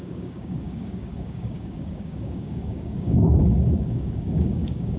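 Thunder rumbling low, then swelling suddenly into a louder peal about three seconds in that rolls on.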